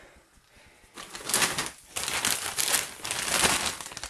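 Plastic packaging of frozen chicken fillets crinkling and rustling as the bag is picked up and handled, in uneven surges starting about a second in.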